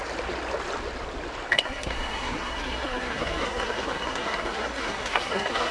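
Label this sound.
waves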